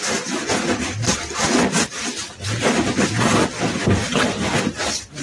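A khaki bag crumpling and rustling as it is handled and opened, in irregular soft rustles, with one sharp knock about three and a half seconds in.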